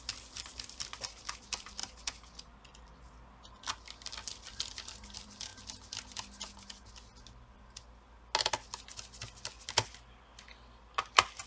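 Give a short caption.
Small screws being driven back into a laptop's CPU/GPU cooler with a precision screwdriver: bursts of quick, light metallic clicks and scratching, broken by a few sharper taps.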